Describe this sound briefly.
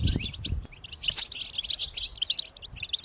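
European goldfinch singing: a fast, almost continuous twittering of short chirps and trills.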